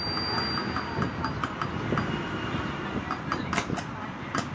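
Electric arc crackling and spitting as a welding rod is struck against an iron crowbar, fed by an inverter converted into a welding machine. Sharp snaps come thick from about three seconds in, as the arc throws sparks.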